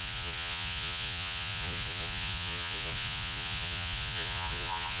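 Beef sizzling on a hot grill plate: a steady frying hiss with a few small ticks.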